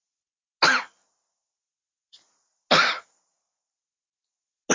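A young girl coughing three short times, about two seconds apart, into a tissue: a lingering cough from being ill.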